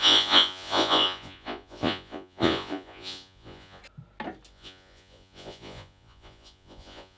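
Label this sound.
handling noise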